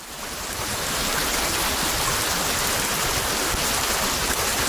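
A steady hiss of noise that fades in over about the first second, then holds even.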